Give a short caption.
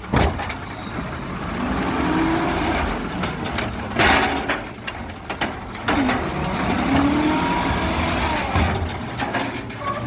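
Front-loader garbage truck, a Mack LR, revving its engine to work the hydraulic forks while emptying a dumpster, the engine pitch rising and falling.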